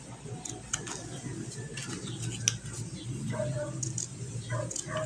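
Scissors snipping through a thin plastic soft-drink bottle, with a few crisp clicks, the sharpest about two and a half seconds in.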